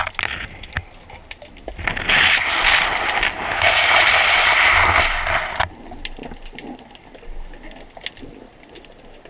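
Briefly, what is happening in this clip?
Underwater sound during a spearfishing dive: muffled water noise with scattered clicks and knocks.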